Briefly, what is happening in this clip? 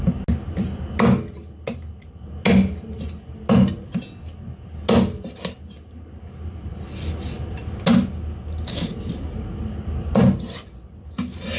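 Cleaver chopping raw chicken through the bone onto a wooden chopping block: about ten sharp chops at uneven intervals, with quieter knife and handling noise between them.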